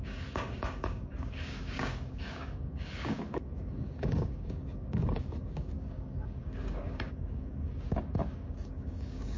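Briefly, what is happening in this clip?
Hard plastic toy kitchen parts handled and snapped into place, giving a series of sharp clicks and knocks with short rustles between them.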